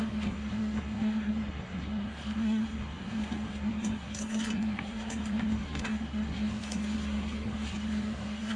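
A steady low hum runs throughout, with scattered faint clicks and rustles from gloved hands handling wires and pushing connectors onto the terminals on the back of an instrument cluster.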